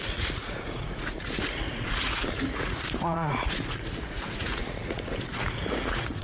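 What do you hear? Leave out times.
Footsteps crunching through dry leaf litter and brushing past pine branches.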